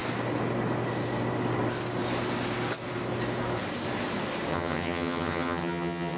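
Steady factory machine noise: an even, dense hiss over a low hum, with a brief dip about three seconds in. The hum drops out for about two seconds shortly after.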